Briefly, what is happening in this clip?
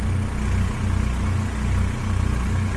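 Small boat's outboard motor running steadily under way, a constant low engine note that does not change in pitch or level.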